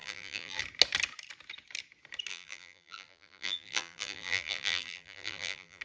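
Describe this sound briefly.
Wooden and brass mechanism of a hand-cranked automaton clicking and clattering as it is turned. Gears, cams and levers tick and knock in irregular clusters, with short quieter pauses between them.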